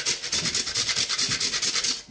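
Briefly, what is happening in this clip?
A whole nutmeg being grated on a fine hand grater: quick, even rasping strokes back and forth.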